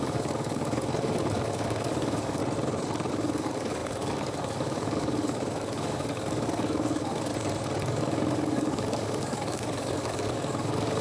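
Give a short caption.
Janome Skyline S9 sewing machine stitching at speed while free-motion thread painting: a steady running hum of the motor and needle that swells and eases as the speed changes.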